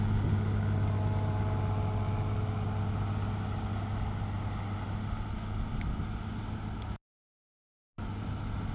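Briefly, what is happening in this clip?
Bizon Z110 combine harvester at work: its diesel engine and threshing machinery make a steady, loud drone with a constant low hum.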